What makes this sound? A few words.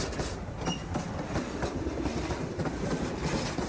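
steam locomotive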